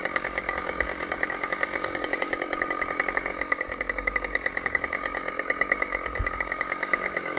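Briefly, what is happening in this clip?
Husqvarna two-stroke chainsaw running steadily at high revs, cutting into the base of a tree trunk.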